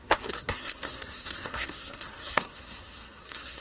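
Diamond painting canvas and its plastic protective film crinkling as they are handled, with a few sharp crackles, the loudest about a third of a second in and again about two and a half seconds in.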